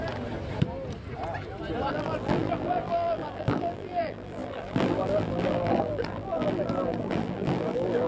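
Several voices shouting and calling over one another on an open rugby field, the on-pitch and touchline calls of a match in play, with no clear words.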